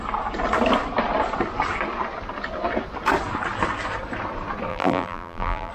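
Crabs being sorted by hand in a plastic basin of shallow water: water sloshing and shells clicking and scraping against one another and the plastic, with two sharper knocks about three and a half and five seconds in.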